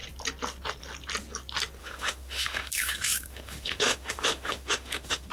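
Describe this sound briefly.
Close-miked wet chewing of a bite of tuna nigiri sushi.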